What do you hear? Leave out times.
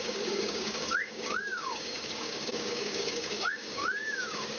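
Amazon parrot whistling a tune: phrases of clear whistled notes, some in quick runs and many as single arching notes that rise and fall, with short pauses between phrases.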